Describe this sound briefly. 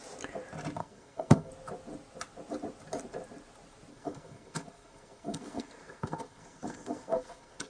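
Hands prying and working a small plastic gimbal bracket with a precision screwdriver: scattered small clicks, taps and scraping rubs of plastic.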